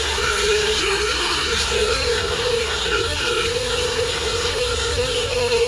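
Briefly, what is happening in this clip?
Die grinder with a carbide bit running at speed and cutting into an aluminum cylinder head: a steady high whine whose pitch wavers slightly as the bit bites into the metal.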